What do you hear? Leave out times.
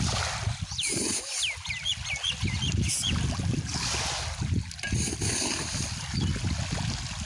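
Splashing and trickling water from a dense mass of fish thrashing in shallow, muddy pond water.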